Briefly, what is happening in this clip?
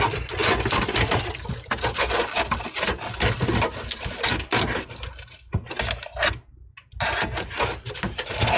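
Many small clicks, taps and scrapes of a precision screwdriver and hands working on screws and parts inside a PC case, with a few short pauses.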